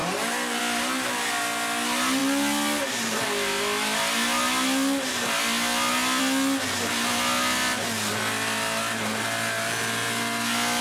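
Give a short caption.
A Group H Opel Kadett C race car's 2-litre 16-valve four-cylinder engine driven hard, heard mostly from inside the cabin.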